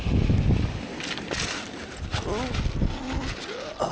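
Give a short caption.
Bicycle tyres rolling over a shingle beach of loose rounded pebbles, with wind rumbling on the microphone. The noise is strong and continuous.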